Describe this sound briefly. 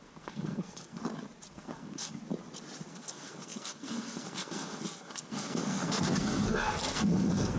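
Snowmobile (Ski-Doo Skandic 900 ACE) running over snow.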